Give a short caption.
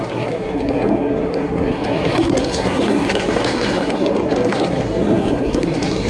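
Steady wash of river water and wind around a small fishing boat while a walleye is played to the boat and netted.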